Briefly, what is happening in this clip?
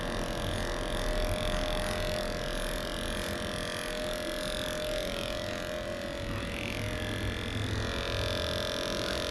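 Handheld electric dog-grooming clipper running with a steady hum as its blade shaves through a long, matted coat.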